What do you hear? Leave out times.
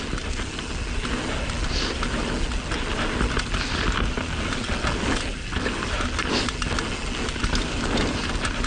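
Yeti mountain bike running fast down a dirt singletrack: steady tyre and trail rattle with wind on the microphone.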